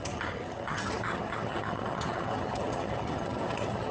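Scissors snipping open a small plastic packet of glitter: a few sharp snips and crinkles in the first second and a half, then quieter handling, over a faint steady high-pitched tone.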